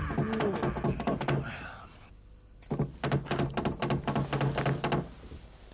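Rapid knocking on a wooden door in two bouts with a short pause between, the second bout about five knocks a second.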